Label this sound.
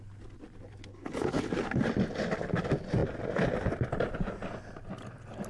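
water splashing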